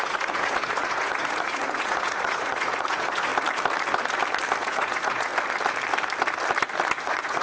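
A congregation applauding steadily, a dense crowd of handclaps, with the tail end of a shouted cheer in the first moment.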